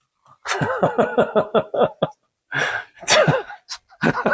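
A man laughing: a quick run of short 'ha' pulses, followed by breathy sighs and a few more short laughing sounds near the end.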